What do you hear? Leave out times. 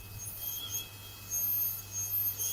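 High-speed dental handpiece with a diamond bur cutting an upper front tooth for a crown preparation.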